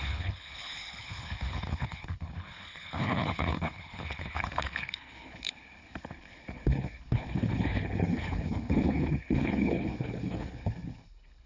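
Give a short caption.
GoPro camera inside its sealed waterproof housing.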